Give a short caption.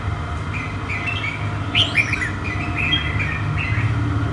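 Red-whiskered bulbul chirping in short, scattered bursts over a steady low hum.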